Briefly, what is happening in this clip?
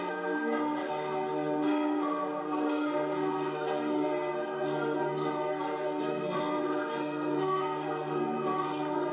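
Swinging church bells from the 1888 Rüetschi four-bell set tuned to E♭, G, B♭ and E♭, ringing together. The strokes overlap continuously into a steady peal.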